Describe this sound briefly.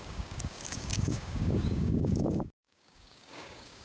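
Irregular footsteps on a dirt path and rustling against low shrubs while walking uphill, with small bumps from the hand-held camera.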